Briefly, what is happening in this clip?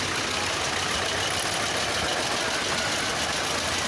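Diesel tractor engines running steadily as a line of tractors drives past one after another.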